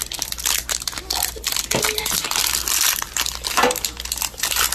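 Foil wrapper of a Pokémon trading card booster pack crinkling and tearing as it is pulled open by hand: a continuous run of irregular crackles.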